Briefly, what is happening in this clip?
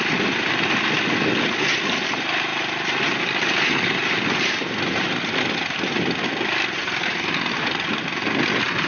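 Motor vehicle engine running steadily on the move, heard from on board, with tyre and wind noise from driving over a gravel road.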